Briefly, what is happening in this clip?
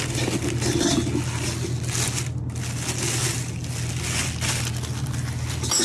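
Stainless steel mixing bowl handled in its plastic bag.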